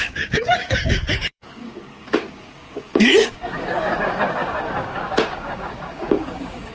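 A person laughing, then a few sharp single wooden clacks from a whack-a-mole cat toy as its peg moles pop up and are batted.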